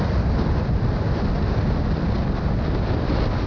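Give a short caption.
Steady wind rush on an action camera's microphone while riding a 250 cc X-Terra dual-sport motorcycle along a gravel road, with the engine and the tyres on loose dirt running underneath it.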